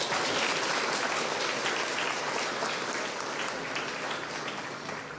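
Audience applauding: dense clapping that starts at once and slowly dies away.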